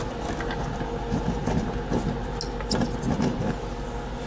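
Light handling noises: gloved hands moving an iPad Air logic board and a screen panel about on a work mat, a few soft knocks and rustles with one sharp click about halfway through, over a steady faint hum.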